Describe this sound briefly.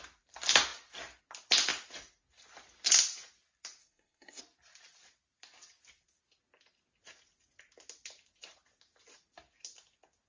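Slime being squeezed and pressed by hand, giving crackly pops and clicks.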